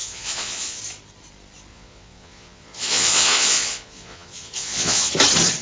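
A long, flexible metal spring sword being swung, making hissing swishes: three of them, the first about three seconds in and the last near the end.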